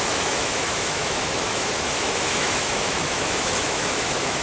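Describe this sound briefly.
Steady rush of ocean surf on a rocky shore, a constant even wash of noise with no single wave standing out.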